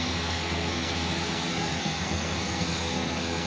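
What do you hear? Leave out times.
Embraer A-29 Super Tucano turboprop engines running as the aircraft taxi nearby: a steady low propeller hum over a constant high turbine hiss. The hum swells and eases a few times.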